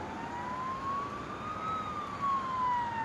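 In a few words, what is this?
police siren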